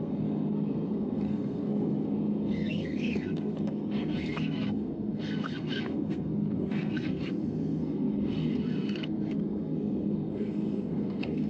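A steady low motor rumble with a constant hum, joined by short bursts of high, wavering squeals from about two and a half seconds in and again near the end.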